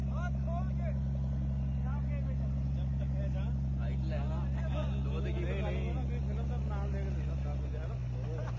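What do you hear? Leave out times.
Motorboat engine running steadily at speed with a loud, low drone.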